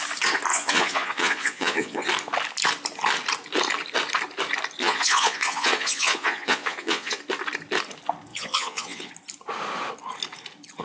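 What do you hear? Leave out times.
Close-miked eating of spicy jjamppong: continuous wet chewing and mouth smacks.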